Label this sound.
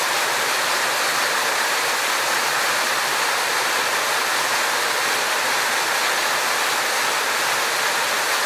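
stream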